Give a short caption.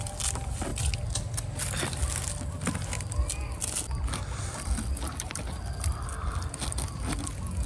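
Charred, dry corn husks being torn and peeled off roasted cobs by hand: repeated crackling and rustling tears.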